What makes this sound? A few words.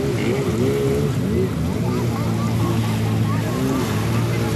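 jet ski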